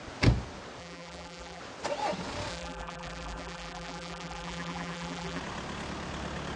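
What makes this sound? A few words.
car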